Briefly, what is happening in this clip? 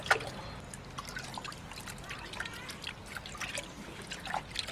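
Wet masala paste being ground with a stone pestle in a traditional stone grinder (aattukal): wet squelching and dripping with scattered clicks and knocks of stone and paste.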